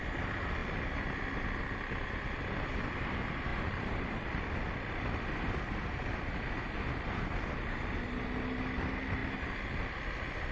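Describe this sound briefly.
BMW GS Adventure motorcycle under way, its engine running under steady road noise.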